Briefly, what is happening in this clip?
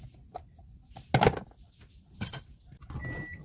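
Kitchen knife chopping green onion and onion on a wooden cutting board.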